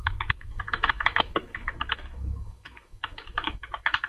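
Typing on a computer keyboard: quick keystrokes in two runs, with a short pause a little before two and a half seconds in.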